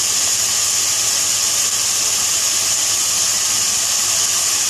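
Boneless chicken cubes and garlic sizzling in oil in a nonstick wok: a steady, even hiss.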